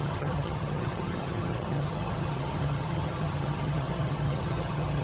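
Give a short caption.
A cardboard iPhone box handled in the hands: a soft thump.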